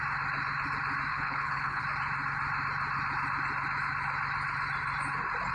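Mobile crane's engine and hydraulics running steadily while the telescopic boom retracts: a low hum under a steady high hiss, the low hum shifting about five and a half seconds in.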